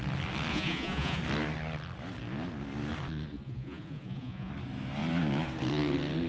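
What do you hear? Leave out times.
Several motocross race bikes' engines revving hard on the track, the pitch climbing and dropping again and again as the riders accelerate and back off.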